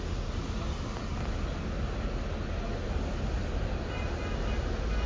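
A large diesel coach engine idling with a steady low rumble.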